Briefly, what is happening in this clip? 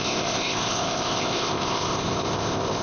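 Homemade srekel sawmill running with a steady low hum while its saw rips lengthwise through a mahogany log. There are two cutting passes.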